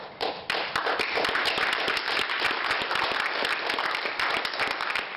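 Audience applauding, many hands clapping densely and loudly.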